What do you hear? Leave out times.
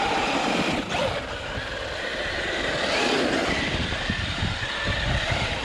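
Traxxas UDR radio-controlled desert truck driven on 6S LiPo power: its brushless motor whine rises and falls with the throttle over a steady rush of noise.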